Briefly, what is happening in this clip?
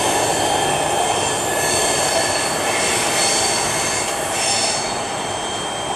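Freight train tank cars rolling on steel wheels and rails, fading steadily as the tail of the train moves away around a curve.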